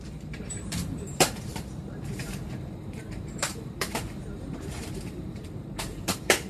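A light ball being batted back and forth by hand, a few sharp slaps and taps: a loud one about a second in, then pairs of quicker hits later, over a low steady room hum.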